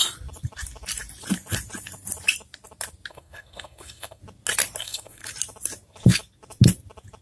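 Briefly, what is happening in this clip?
Homemade slime being stirred and kneaded in a glass bowl: irregular clicks and scrapes of a plastic stirring stick against the glass.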